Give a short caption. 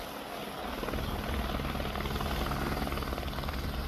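Airbus AS350 Écureuil single-engine turbine helicopter running on the ground: steady turbine and rotor noise.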